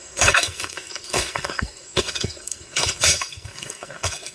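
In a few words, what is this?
knocking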